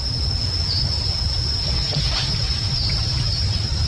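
A steady high-pitched insect drone that dips briefly every second or so, over a continuous low rumble, with a faint click about two seconds in.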